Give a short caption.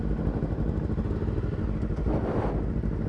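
Honda CBR300R's single-cylinder engine idling steadily, just after it has been started.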